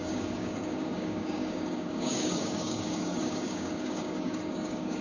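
Steady machine hum with a constant low tone, such as an induction cooktop's cooling fan, under the hiss of adai batter sizzling in oil on a cast iron tawa; the hiss grows brighter about two seconds in.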